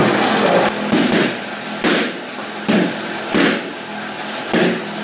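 Boxing gloves striking focus mitts: about seven sharp smacks at an uneven pace. The first two come close together about a second in.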